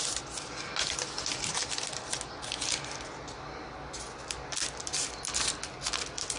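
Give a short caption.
Trading cards and their crinkly pack wrapper being handled during a pack break.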